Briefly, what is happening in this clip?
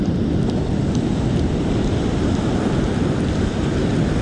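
Steady wind buffeting the microphone, a low rumble over the wash of breaking surf.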